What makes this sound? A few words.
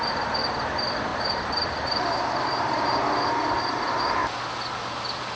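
cricket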